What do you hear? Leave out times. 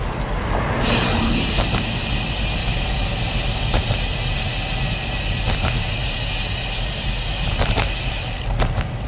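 Wind rushing over the camera microphone and the Cervélo Caledonia road bike's tyres rolling on asphalt at a steady cruise, with scattered sharp clicks from bumps in the road.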